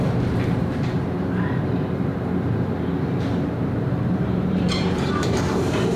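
Passenger elevator car running and coming to a stop: a steady low rumble and hum inside the car, with a few clicks and rattles about four and a half to five and a half seconds in.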